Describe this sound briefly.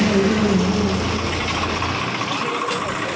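Tractor diesel engines in a tug-of-war pull, the nearest being a Swaraj 855 FE's three-cylinder diesel.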